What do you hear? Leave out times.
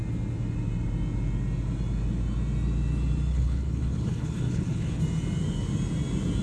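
McDonnell Douglas MD-88's rear-mounted Pratt & Whitney JT8D jet engines spooling up for takeoff, heard inside the cabin.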